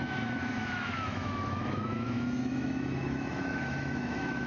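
CV9030 tracked infantry fighting vehicle driving: its V8 diesel runs under load with a high whine that dips in pitch about one and a half seconds in, then rises back and holds, over the clatter of the tracks.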